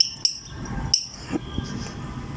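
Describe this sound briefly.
Fischer's lovebird giving about eight short, sharp, high chirps at irregular intervals, each one loud against a quiet background. This is the loud, noisy calling the owner complains about.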